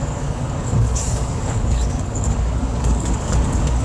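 Semi truck's diesel engine running with a steady low rumble, heard from inside the cab as the truck rolls slowly, with a light knock about a second in and a few small rattles.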